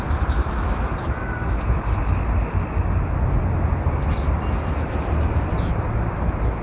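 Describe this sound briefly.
Steady outdoor background noise, mostly a low rumble with a hiss over it, with a few faint ticks.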